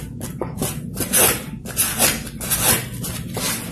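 Dry, painted corn husks rustling as hands gather and handle them, in several short rustles.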